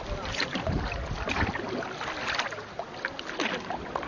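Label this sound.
canoe paddle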